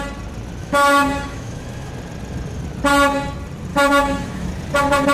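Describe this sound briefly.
A truck engine running.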